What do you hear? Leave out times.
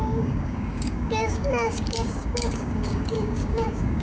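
A child's high voice calling a cat, 'kis, kis', in short repeated calls.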